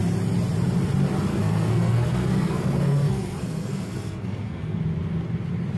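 A pan of fish paksiw boiling on the stove: bubbling and hissing over a steady low hum. The hiss drops away about three and a half seconds in.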